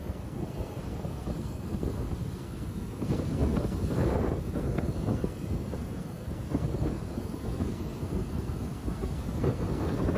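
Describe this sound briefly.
Strong storm wind buffeting the microphone over heavy breaking surf: a loud, rumbling rush that swells and eases.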